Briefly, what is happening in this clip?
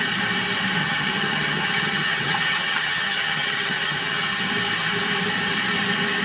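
Bathroom sink faucet running steadily, its stream splashing over hands and into the basin.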